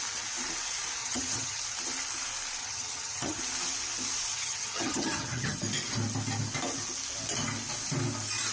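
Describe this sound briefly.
Pork pieces sizzling in a pan, stirred with a spatula that scrapes and knocks against the metal.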